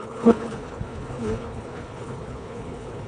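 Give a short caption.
Honey bees of an opened nucleus colony buzzing steadily as their frames are lifted out of the box.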